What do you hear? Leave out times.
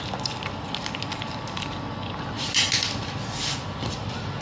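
Small dogs crunching and chewing small pieces of ice, with scattered sharp cracks.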